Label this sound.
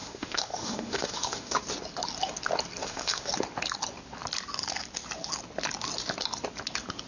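candy crunching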